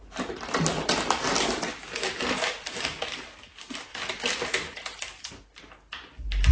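Plastic snack wrapper crinkling and crackling in the hands as someone struggles to tear the packet open, a dense run of irregular crackles.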